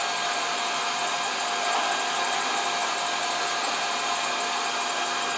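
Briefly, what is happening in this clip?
3D printer running mid-print: a steady whir and hum from its cooling fans and stepper motors as the print head moves over the bed, with a few held tones over an even hiss.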